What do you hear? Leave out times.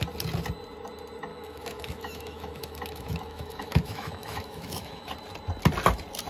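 Radio-controlled CAT D6T model bulldozer driving up the loading ramps of a model lowboy trailer: a steady motor whine under a patter of track clicks and clatter.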